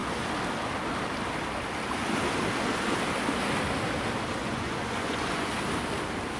坡頭村, Xinfeng Township - Waves
at the seaside, Waves, High tide time
Zoom H2n MS+XY
Hsinchu County, Taiwan, 21 September 2017, 10:46